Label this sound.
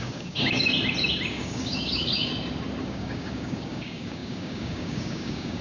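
bird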